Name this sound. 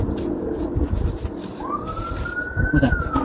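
siren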